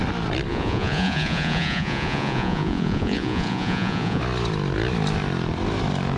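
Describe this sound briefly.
Alta Redshift MXR electric dirt bike being ridden hard, heard from a helmet camera: a steady rush of noise.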